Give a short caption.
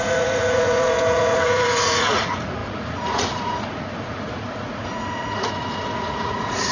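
Radio-controlled 1/14 scale Tamiya Mercedes-Benz Actros tipper truck running under power.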